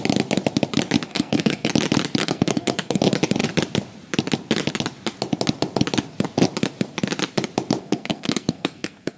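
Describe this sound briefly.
A fireworks barrage.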